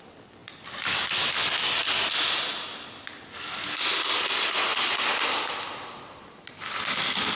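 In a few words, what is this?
gear motor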